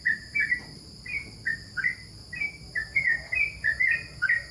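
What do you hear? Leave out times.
Caged yellow-vented bulbul (trucukan) singing long runs of quick, short chattering notes.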